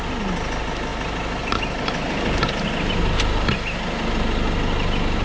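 Steady low engine hum with a few sharp clicks and knocks about halfway through, the last one the loudest.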